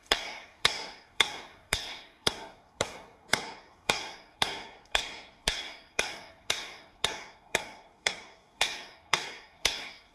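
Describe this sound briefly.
Blacksmith's hand hammer striking a red-hot bar held in tongs on an anvil, after a brief clatter.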